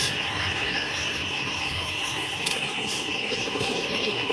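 Steady chorus of frogs and insects calling after heavy rain: a continuous high trill with a faint, quickly pulsing lower note beneath it.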